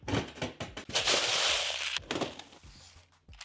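Hex key clicking against the metal base screw of an airsoft CO2 pistol magazine, then a loud hiss lasting about a second as the tightened screw drives the 12 g CO2 capsule onto its piercing pin and the seal is pierced. A few more metallic clicks follow near the end.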